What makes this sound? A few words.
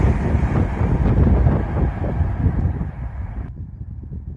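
train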